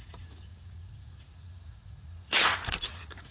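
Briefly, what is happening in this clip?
CZ Varmint MTR bolt-action .22 LR rifle firing ELEY Tenex match rounds.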